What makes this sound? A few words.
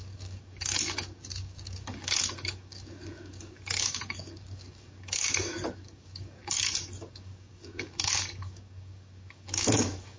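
ratchet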